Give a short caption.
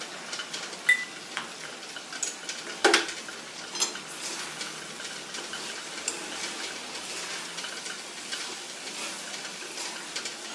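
Steel spatula stirring and scraping chunks of brinjal and potato around a steel kadai over a light sizzle of frying, with sharp metal clinks now and then.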